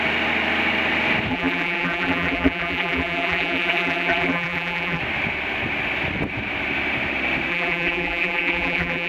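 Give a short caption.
1969 John Deere 4520 tractor's six-cylinder turbocharged diesel engine running as the tractor drives, with a steady high whine above the engine note.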